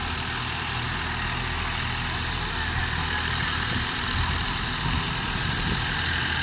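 Diesel engines of two 4WD farm tractors, an Eicher 650 and a John Deere, running steadily as a low drone while the tractors pull tillage implements.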